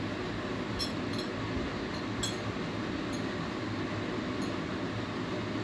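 A metal fork clinking against a small ceramic plate about six times while noodles are picked up, over a steady low background hum.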